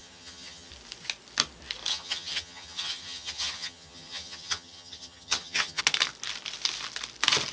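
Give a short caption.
Plastic poly mailer bag being torn open and crinkled by hand: a continuous run of crackling, irregular rustles and sharp crinkles.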